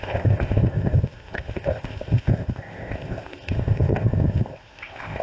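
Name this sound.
water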